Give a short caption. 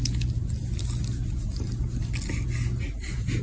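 Steady low room hum with soft, close rustling and small clicks of fur and fabric against the phone microphone as the German Shepherd is held against it.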